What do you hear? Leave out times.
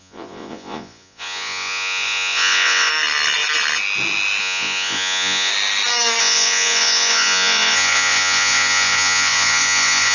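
Handheld rotary tool with a small sanding drum grinding excess weld off a metal figurine's repaired tail. A few light handling knocks come first.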